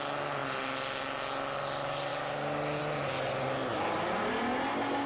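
A 2007 Dodge Ram's 5.9 L Cummins turbodiesel launching down a drag strip at full throttle. The engine note rises, drops briefly about three and a half seconds in, then climbs again. The truck runs an HTT turbo that the owner finds slow to spool.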